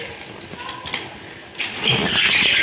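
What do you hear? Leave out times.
Canaries giving short chirps while feeding, mixed with light clicks.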